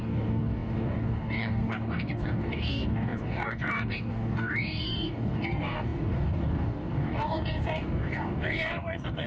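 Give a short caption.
Steady engine and road drone inside a moving truck's cab, with a person's voice over it throughout.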